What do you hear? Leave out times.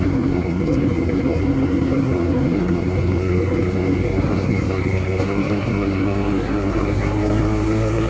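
Diesel engine of a JCB 3DX backhoe loader running steadily under hydraulic load as the backhoe arm digs gravel.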